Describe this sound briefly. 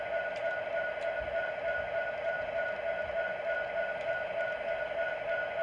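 Model train running on a layout track: a steady electric whine from the locomotive's motor and gearing with rolling wheel noise from the cars.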